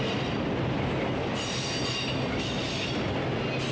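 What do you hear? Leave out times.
Freight train of autorack cars rolling past close by: a loud, steady noise of steel wheels on rail.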